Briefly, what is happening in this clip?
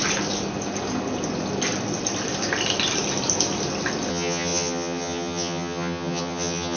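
Water from a watering can falling on a handheld OTDR's case and the plastic tray under it, splashing and dripping in many small ticks.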